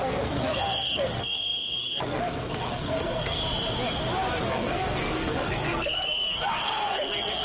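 A referee-style whistle blown in two long blasts, about half a second in and again near the end, with a short fainter toot between them. Voices shout and call throughout.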